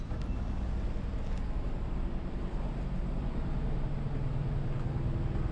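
A car ferry's engines running with a steady low hum, under heavy wind rumble on the microphone.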